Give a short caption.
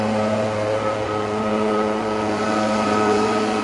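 An engine running with a steady hum.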